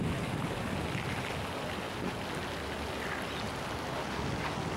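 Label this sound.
wind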